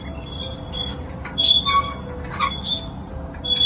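Metal playground swings and outdoor exercise machines squeaking at their pivots as they move, short high squeals at irregular intervals over a steady low rumble.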